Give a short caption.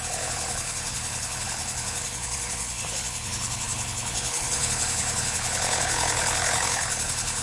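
Small benchtop metal lathe running steadily, turning a welded steel .22 rifle receiver.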